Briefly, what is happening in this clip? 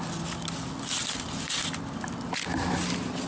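Scattered short crackles and rustles of newspaper being handled as a salmon is gutted on it with a knife, over a faint steady low hum.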